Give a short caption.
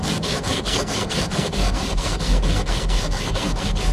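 A cloth rag soaked in wood stain is rubbed in rapid, even back-and-forth strokes over a rough, weathered cedar board, working the stain into the grain.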